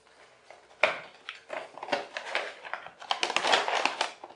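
A cardboard toy box with a clear plastic window being picked up and handled, crinkling, rustling and scraping in hands from about a second in, busiest in the later part.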